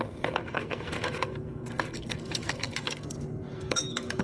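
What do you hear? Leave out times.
Small starter-motor gears washed by hand in a plastic bowl of petrol.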